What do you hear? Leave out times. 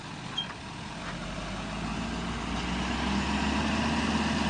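Ford F-550 Power Stroke V8 turbodiesel running steadily at idle.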